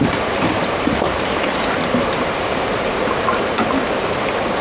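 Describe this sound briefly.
Steady background hiss with a few faint, scattered clicks and taps.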